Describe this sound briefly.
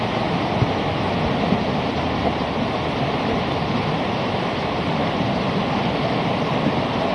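Whitewater rapids rushing in a steady, unbroken roar of water.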